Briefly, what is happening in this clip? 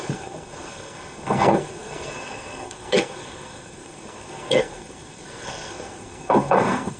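Kitchenware being handled off to one side: a string of separate knocks and clatters of dishes, utensils and containers, as in rummaging through the kitchen for something.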